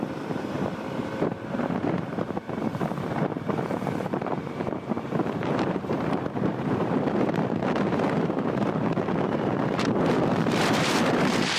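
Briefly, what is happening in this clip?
Wind buffeting a phone microphone on a moving motorcycle, with the motorcycle's engine running under the rush of air.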